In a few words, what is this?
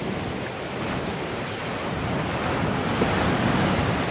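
ocean waves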